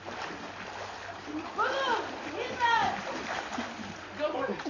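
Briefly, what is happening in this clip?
Water splashing in a swimming pool as people swim.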